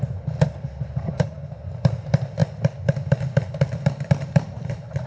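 Paintball markers firing: sharp pops in quick, irregular succession, a few shots a second.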